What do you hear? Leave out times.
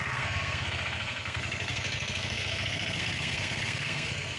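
Small engine running steadily close to the microphone with a fast, even chugging.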